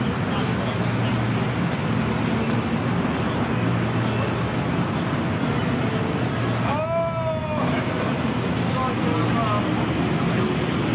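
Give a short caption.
Steady city ambience.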